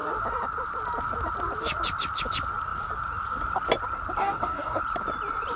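Hens clucking in short low calls while they feed, over the steady high hum of a Brood X periodical cicada chorus. A quick run of about five sharp high notes comes about one and a half seconds in.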